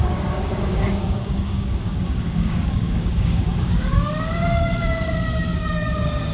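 An emergency vehicle siren starts about three and a half seconds in: one quick rising wail that then slowly falls, over a steady low rumble.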